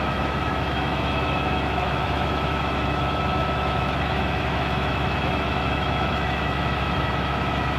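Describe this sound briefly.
Fire truck engine running steadily at a constant speed.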